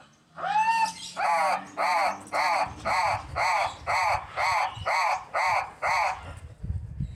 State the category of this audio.
Sound effects > Animals